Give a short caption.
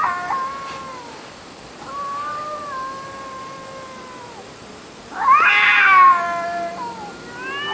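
Cats caterwauling outside a window at night.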